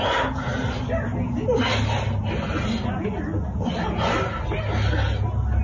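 A man breathing hard with exertion, a sharp, hissy exhale about every two seconds in time with each overhead press against resistance bands, over a steady low hum.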